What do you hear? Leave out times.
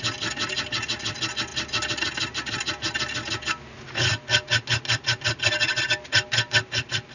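Hand files rasping back and forth along the cut edge of a steel table-saw riving knife held in a bench vise, finishing the edge after a grinder cut.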